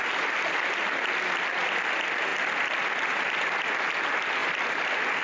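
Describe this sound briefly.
Large audience applauding, a steady, even clapping that holds at the same level.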